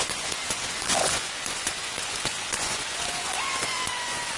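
Manual caulking gun squeezed repeatedly while laying a bead of silicone, its trigger and plunger ratchet giving sharp, irregular clicks, a few a second.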